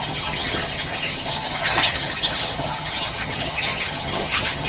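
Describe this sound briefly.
Insects droning in a steady high-pitched chorus, with a few faint clicks.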